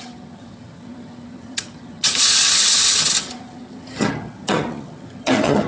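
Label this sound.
welder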